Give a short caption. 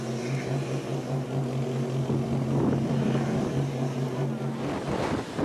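VW Beetle-bodied slalom race car's engine revving up and down again and again as it accelerates and lifts off through cone chicanes.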